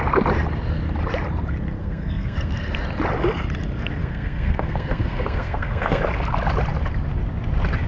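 Wind buffeting the microphone with a steady low rumble, while a hooked fish splashes at the surface several times as it is reeled in to the bank.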